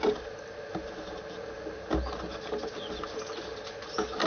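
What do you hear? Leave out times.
Plastic Tupperware-style box lid being unclipped and lifted off.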